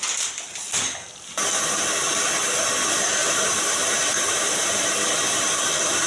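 Steady hiss of a high-pressure LPG gas burner running under a cooking pot, starting abruptly about one and a half seconds in, after a few light knocks.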